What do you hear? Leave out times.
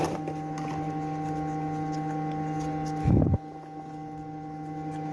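Steady electrical hum with several fixed tones from workbench equipment.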